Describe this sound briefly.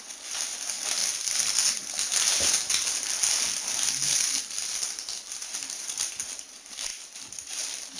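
Close-up chewing and mouth noises of someone eating a polvorón, a dry, crumbly shortbread.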